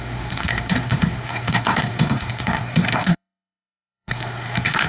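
Keyboard typing: a quick irregular run of key clicks that cuts off about three seconds in and starts again about a second later.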